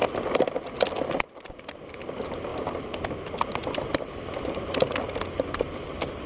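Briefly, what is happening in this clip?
Rain from a severe thunderstorm: a steady hiss of rainfall with many sharp, irregular drop hits against the window glass.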